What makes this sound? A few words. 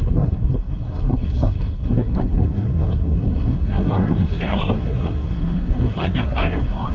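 wind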